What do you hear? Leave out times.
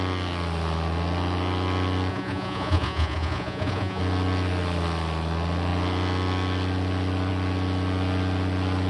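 Aerobatic airplane's piston engine and propeller running steadily.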